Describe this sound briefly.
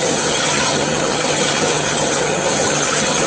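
50 W fiber laser engraving machine running as it engraves steel gun parts, a steady high-pitched whine with several held tones, and in the first stretch the pitch sweeps up and down as the beam scans.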